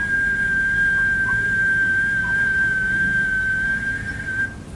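A single long whistled note held at one steady high pitch for about five seconds, wavering only slightly, then stopping shortly before the end.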